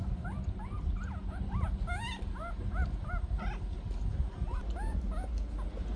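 Newborn puppies, eyes still closed, squeaking and whimpering as they jostle each other to nurse: a run of short, high, arched squeaks, thickest between about a half and three and a half seconds in and sparser after, over a steady low rumble.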